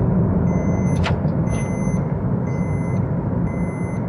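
Toyota Rumion's seat-belt reminder beeping faintly about once a second; it keeps sounding because not every seat belt is buckled. Under it is the low, steady hum of the moving car's cabin, with a single click a little over a second in.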